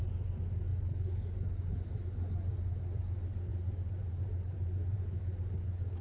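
Steady low rumble of a distant Metro-North P32AC-DM diesel locomotive pulling its train out.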